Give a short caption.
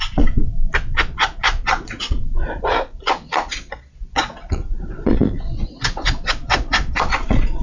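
Ink applicator dabbed quickly and repeatedly onto paper.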